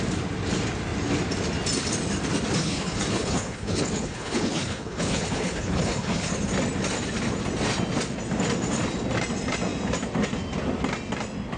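Buffalo Southern 4212, an MLW C424 diesel road locomotive, passing close by with its diesel engine rumbling and its wheels clicking rapidly over the rail joints, pulling a caboose. The wheel clicks grow thick from about one and a half seconds in.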